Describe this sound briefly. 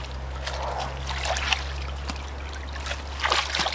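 Muddy water trickling and sloshing in a newly dug pond channel, with a few splashes as a man wades through it in rubber boots.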